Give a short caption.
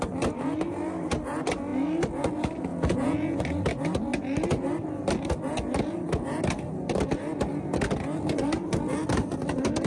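Nissan 350Z engine revved over and over.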